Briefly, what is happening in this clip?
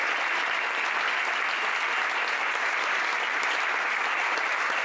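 Audience applauding steadily: a dense patter of many hands clapping at an even level.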